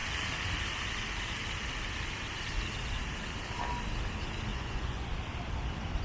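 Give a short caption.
Outdoor city ambience on foot: a steady low rumble.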